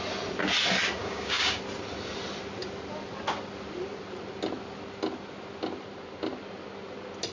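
Handheld battery spot welder firing a series of short, sharp snaps, about seven in the second half, as nickel strip is welded onto the end of an 18650 cell; a couple of handling rustles come before them.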